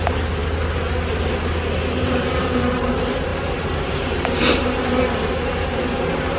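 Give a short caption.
Honeybee colony humming steadily from an opened hive, the bees of the autumn cluster exposed on the frames between the boxes. A couple of faint clicks sound over the hum.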